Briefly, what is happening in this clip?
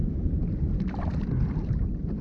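Wind buffeting the microphone over water lapping against a plastic kayak while a hooked fish is reeled up alongside, with scattered small knocks and clicks.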